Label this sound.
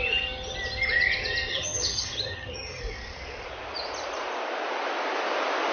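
starling flock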